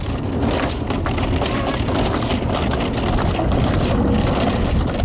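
A bundle of plastic jugs strung together, shaken and swung close by, making a dense, irregular crinkling rattle, with scuffing on dirt.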